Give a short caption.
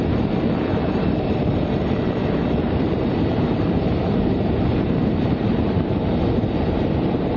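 A nano trike's JPX 320 engine and pusher propeller running steadily in flight, at cruising power.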